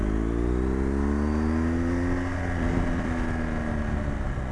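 BMW R1200 GSA's boxer-twin engine accelerating as the bike pulls away. Its pitch rises over the first two seconds or so, then holds and eases off toward the end.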